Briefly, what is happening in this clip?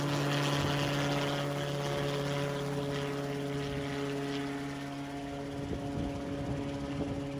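Small helicopter climbing away after takeoff: a steady rotor and engine hum that slowly fades as it flies off.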